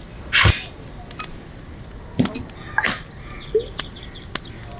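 A wooden spoon knocking and tapping against a glazed ceramic bowl as mayonnaise and sweet chili sauce are spooned in. There are about five separate sharp taps, and the loudest is a low knock about half a second in.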